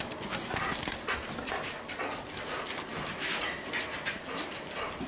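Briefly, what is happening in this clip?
Pets licking each other's faces: a run of irregular wet smacking clicks.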